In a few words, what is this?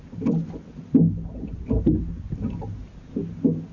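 water lapping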